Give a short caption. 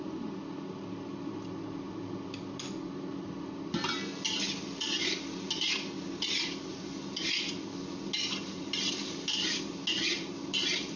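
A steady hum from an induction cooktop.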